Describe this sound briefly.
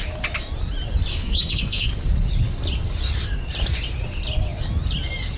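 Great-tailed grackle calling over and over: a busy run of sharp clicks, squeaky whistles and quick rising notes, with a steady low rumble underneath.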